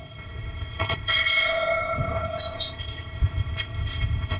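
A piece of metal struck once about a second in, ringing with several clear tones that fade over about a second and a half, followed by a few light ticks. A low steady rumble runs underneath.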